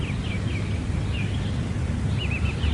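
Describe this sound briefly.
Outdoor ambience.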